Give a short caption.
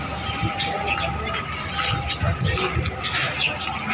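Outdoor ambience with scattered short bird chirps and a faint steady background hum, broken by a few low thumps.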